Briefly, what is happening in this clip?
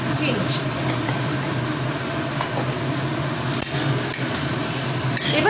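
Steel spatula stirring and scraping sliced onions, tomatoes and ground spices around a kadai as they fry, over a light sizzle.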